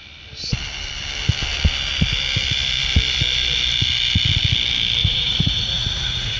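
N gauge model train running past: a steady high motor whine with irregular clicking of the wheels over rail joints and points, starting abruptly about half a second in.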